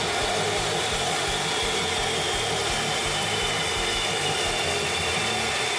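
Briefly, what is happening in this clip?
Holzmann BS 712 TURN metal band saw running steadily, its blade cutting through a steel square tube.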